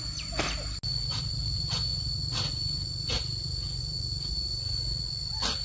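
Insects singing in a steady, high-pitched tone over a low rumble, with a few soft clicks scattered through it.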